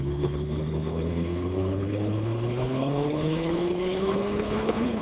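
Suzuki Bandit 1200S inline-four engine accelerating, its pitch climbing evenly for about five seconds, then dropping sharply near the end as the rider changes gear and the revs fall.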